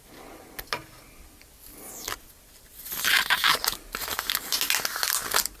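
Paper pattern and packing tape being peeled off a scroll-sawn wooden piece, crackling and tearing. It starts about halfway in, with a few sharp snaps near the end.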